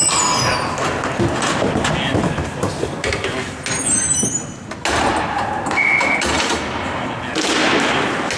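Roller hockey play echoing in a large indoor rink: frequent sharp clacks and knocks of sticks and the rink boards, over a din of shouting voices.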